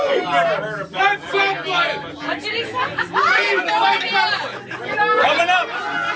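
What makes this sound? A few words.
crowd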